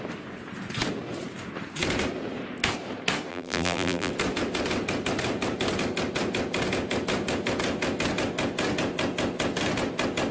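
Gunfire: a few separate shots, then about three and a half seconds in, a long unbroken burst of rapid automatic machine-gun fire.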